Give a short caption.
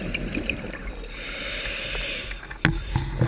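Underwater noise from a diver.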